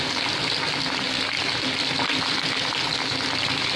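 Chicken pieces frying in hot oil in a kadai: a steady crackling sizzle, the chicken nearly browned.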